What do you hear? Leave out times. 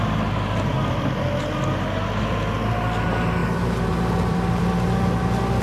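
Kubota M6040 SU tractor's diesel engine running steadily under load while it pulls a rotary tiller through flooded paddy mud.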